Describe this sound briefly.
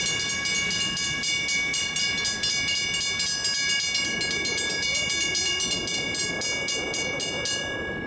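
Two Western Cullen Hayes mechanical crossing bells ringing with rapid, even strikes over the low rumble of freight cars rolling across the crossing.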